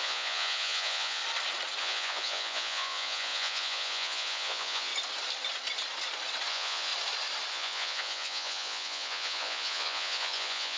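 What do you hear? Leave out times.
Zato Blue Devil twin-shaft shear shredder running, tearing up scrap steel: a steady, dense metallic clatter and clinking of shredded steel with no pauses.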